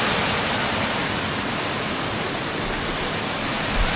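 Water rushing steadily over a small dam's outflow into a rocky creek, a continuous even hiss with a brief low rumble near the end.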